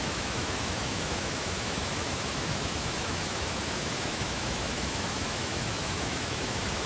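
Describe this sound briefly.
A loud, steady, even hiss like static, with no other sound heard over it.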